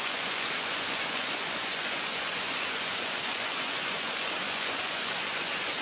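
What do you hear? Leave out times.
Small waterfall falling in two strands over rock into a shallow pool: a steady, even rush of splashing water.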